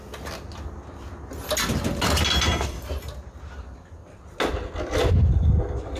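Motorcycle being rolled backward off a steel front-wheel tow dolly: scraping and rattling as the front tyre leaves the dolly's wheel cradle, in two noisy bouts, about two seconds in and again from just before five seconds.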